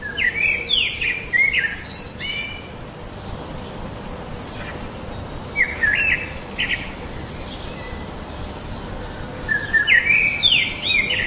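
Birds singing in forest: three phrases of short, quick notes that step up and down in pitch, a few seconds apart, over a steady background hiss. The sound cuts off abruptly near the end.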